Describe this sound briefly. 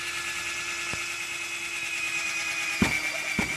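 Cordless drill boring out holes in a 2016 Ram ProMaster City's sheet-metal roof, the bit giving a steady high-pitched whine against the metal.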